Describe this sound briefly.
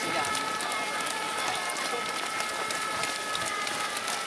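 Footsteps of many runners slapping on wet asphalt as a big pack passes, with indistinct voices mixed in. A steady high tone runs underneath throughout.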